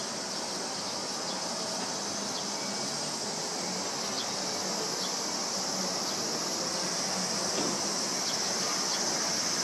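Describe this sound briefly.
A steady high drone of summer insects.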